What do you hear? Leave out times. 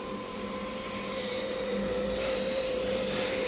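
PVC hose extrusion line running: a steady machine hum from its motors, with a few short bursts of hiss.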